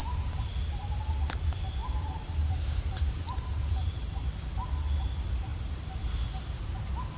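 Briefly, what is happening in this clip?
Insects droning: a steady, unbroken high-pitched buzz, with a low rumble underneath.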